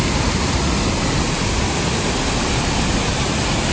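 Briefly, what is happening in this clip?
River water pouring over a low weir-like cascade and churning below it: a loud, steady rush of noise.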